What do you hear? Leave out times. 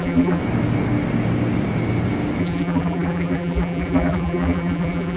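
KRL Commuter Line electric train pulling away from the platform: motor hum and wheel-on-rail noise.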